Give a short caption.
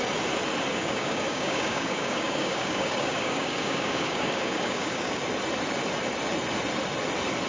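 Homemade propane forge burner burning with its gas being turned down to about 3 psi.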